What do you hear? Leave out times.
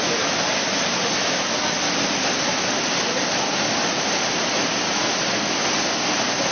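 Waterfall pouring into a plunge pool: a steady rush of falling water.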